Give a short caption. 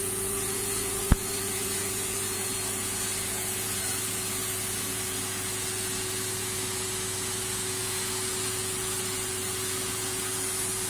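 Carpet extraction machine running as the spray-and-suction wand is drawn across the carpet: a steady vacuum-motor whine over rushing air and water hiss.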